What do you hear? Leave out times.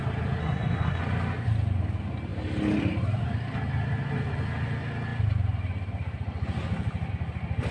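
Motorcycle engine of a motorized tricycle running as it rolls through traffic, heard from inside the sidecar, the revs easing and picking up again a couple of times.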